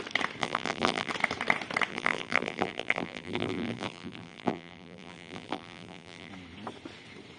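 A small group of people applauding for about three seconds, with a short spoken phrase just after the clapping stops.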